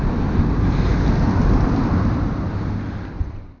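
A steady rushing noise that fades over the last second and cuts off abruptly near the end.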